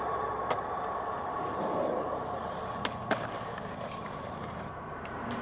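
Skateboard knocking against a concrete ledge: a few sharp clacks, the loudest a little under three and a half seconds in, over steady street noise.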